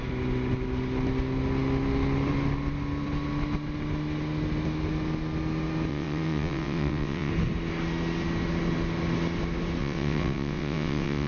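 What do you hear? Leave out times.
Sport motorcycle engine running at highway speed under wind rush.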